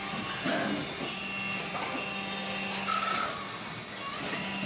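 Roll forming machine running, a steady hum with a thin high whine over it and a few sharp clacks spaced a second or so apart.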